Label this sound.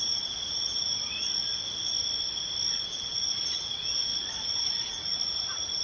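insects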